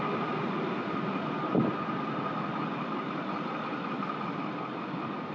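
Steady droning background noise with a faint high hum. A single sharp knock comes about one and a half seconds in, and a few softer knocks follow near the end.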